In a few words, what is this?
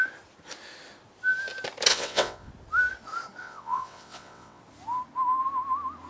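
whistling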